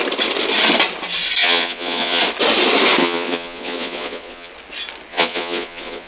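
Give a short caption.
Stone chippings crunching and scraping in irregular bursts as they are shovelled and spread by hand for a chip-and-spray road seal, with a few sharp knocks.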